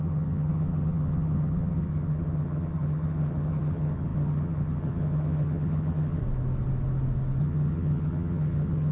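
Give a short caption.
Renault Clio E-Tech Hybrid's 1.6-litre four-cylinder petrol engine under hard acceleration, heard in the car over a steady rush of wind and road noise.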